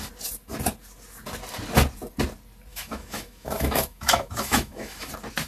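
Cardboard box being handled: scattered rustles, scrapes and light knocks as clothing is pressed down into it and the flaps are folded over.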